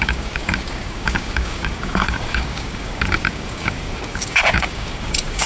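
Scattered light clicks and clinks over a low background hum, with one louder sharp sound about four seconds in.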